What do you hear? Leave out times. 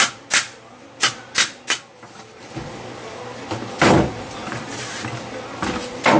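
Ball-peen hammer tapping on the steel CV joint of a Jeep Wrangler JK front driveshaft.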